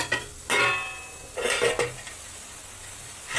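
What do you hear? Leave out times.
A steel lid clinking and scraping against a steel kadhai several times as it is lifted off, over the hiss of grated carrots frying in ghee.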